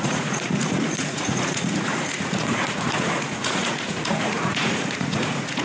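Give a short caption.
A horse's hoofbeats, repeated low thuds.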